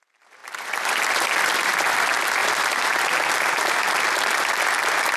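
Audience applauding. It comes in from silence about half a second in, then holds steady and dense.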